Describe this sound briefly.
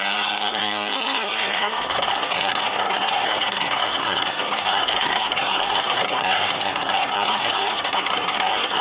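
Small motorcycle engine revved hard to make the exhaust spit flames.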